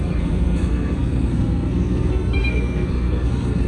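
Mercedes-Benz OC500LE city bus driving along, heard from inside the passenger saloon: a steady low engine drone mixed with road noise.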